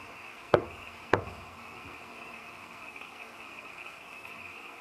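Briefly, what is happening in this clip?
Fireworks bursting.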